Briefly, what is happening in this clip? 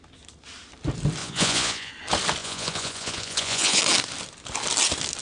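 Large clear plastic bag crinkling and rustling in repeated irregular bursts as it is pulled down off a boxed 3D printer.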